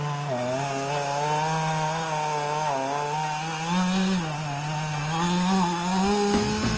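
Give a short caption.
Two-stroke chainsaw running at high revs, its pitch dipping and rising as it cuts into wood.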